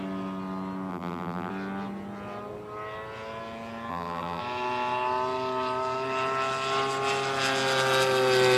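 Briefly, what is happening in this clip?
Model Zero warbird's engine buzzing overhead in flight.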